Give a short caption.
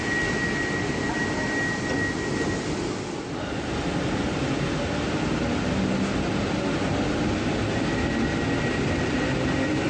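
EG2Tv 'Ivolga 2.0' electric train pulling away from the platform: a steady rail rumble, with a motor whine that rises in pitch as it picks up speed.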